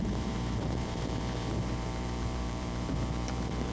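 Steady electrical mains hum from the sound system, with a few faint knocks and rustles as a headset microphone is handled and fitted.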